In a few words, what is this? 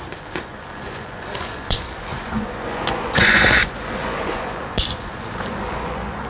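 electric screwdriver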